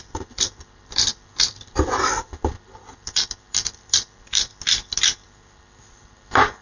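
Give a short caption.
Light clicks and taps of small parts as a small FPV drone is handled and worked on with a screwdriver on a tabletop.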